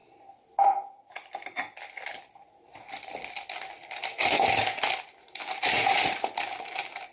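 Paper sachets, the batter's baking powder, being torn open and crinkled: a sharp knock about a second in, then two rasping tears a little over a second apart, over a faint steady hum.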